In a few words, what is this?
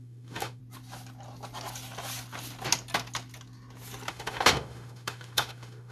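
cordless drill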